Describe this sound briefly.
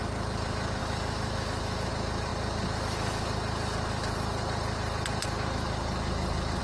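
Car engine idling steadily.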